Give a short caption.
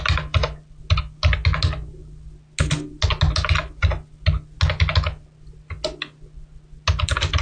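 Computer keyboard being typed on: several short bursts of key clicks with brief pauses between them, faint.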